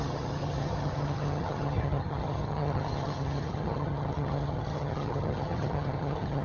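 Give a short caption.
Subway train running through a tunnel: a loud, steady rumble of the cars on the rails that never lets up.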